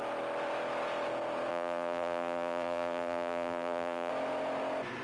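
Car engine running hard at high speed, its steady whine rising slowly in pitch as it accelerates. The sound cuts off abruptly about five seconds in, giving way to a slightly quieter rush of engine and road noise.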